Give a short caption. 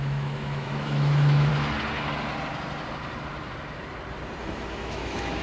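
City buses, including an articulated Mercedes-Benz Citaro, driving past close by one after another with diesel engine and tyre noise.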